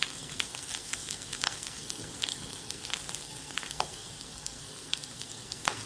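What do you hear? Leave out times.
Chopped garlic, pandan and curry leaves sizzling in hot oil in a non-stick wok, with sharp crackles throughout and a spatula stirring them now and then.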